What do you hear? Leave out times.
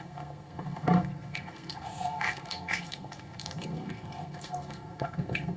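Close-miked eating sounds: wet chewing and mouth noises of puri eaten with chole and curry, with the soft tearing of puri by hand.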